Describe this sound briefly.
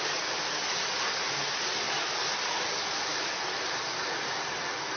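Electric model trains running round the track: a steady whirring rush from the motors and wheels on the rails.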